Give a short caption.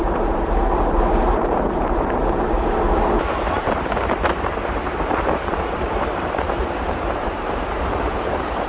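Ferry's engines drone low with a steady hum inside the ship.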